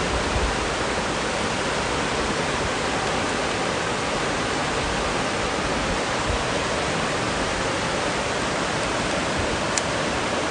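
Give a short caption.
Steady rushing water, even and unbroken.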